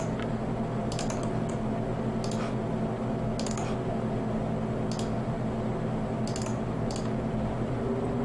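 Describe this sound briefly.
Scattered single clicks of a computer keyboard and mouse, a dozen or so at irregular intervals.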